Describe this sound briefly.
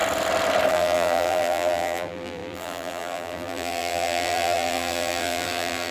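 Wood lathe running with a steady motor hum while a hand-held gouge cuts a spinning spalted horse chestnut blank.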